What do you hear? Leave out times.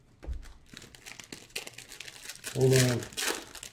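Foil trading-card packs crinkling and being torn open by hand, a busy run of sharp crackles and rips.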